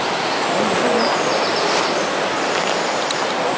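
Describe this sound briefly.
Steady rush of running water heard through forest.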